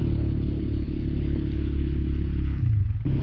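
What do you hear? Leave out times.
CFMoto CForce 520 ATV engine running under load while pushing snow with a front plow blade, with scraping and clatter from the blade.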